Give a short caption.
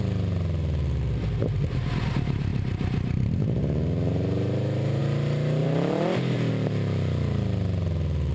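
A 2005 Subaru WRX's turbocharged flat-four heard at the tip of its Agency Power turbo-back exhaust.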